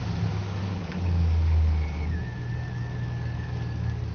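Chevrolet 5.3L V8 engine in a 2006 Silverado running just after start-up, its idle wavering for the first couple of seconds and then settling steady. A faint thin whistle runs over it through the middle. The owner hears no unusual noises and judges it to be running well.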